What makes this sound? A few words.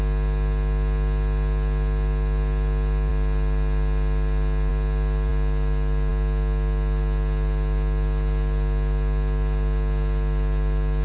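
mains hum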